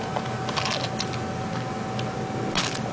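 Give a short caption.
Small hinged plastic pellet box being handled: a few light clicks and rattles.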